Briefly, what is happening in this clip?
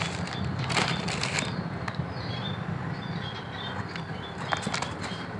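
A baby parrot's faint short chirps, repeated every so often.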